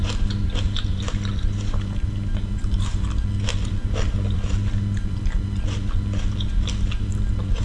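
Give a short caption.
Close-miked chewing of red grapes.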